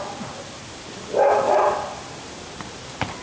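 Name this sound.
dog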